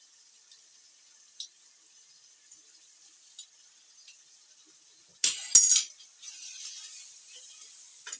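A few faint clicks as a metal hand-press lemon squeezer is worked over the wok, then a loud clatter of utensils against the pan about five and a half seconds in. After that, a slotted spatula scrapes and stirs dry-fried beef mince in a non-stick wok with a light sizzle.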